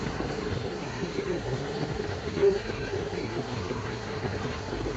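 Cars driving through a flooded street, their tyres swishing through standing water, over a steady hum.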